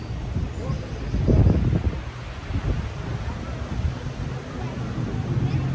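Outdoor crowd ambience: people talking in the background while wind buffets the microphone in uneven gusts, the strongest about one and a half seconds in. A low steady hum comes in near the end.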